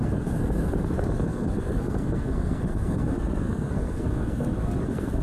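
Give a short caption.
Steady road and wind noise of a car driving along, heard from inside the moving car.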